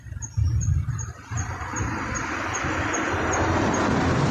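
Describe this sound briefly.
Outdoor ambience.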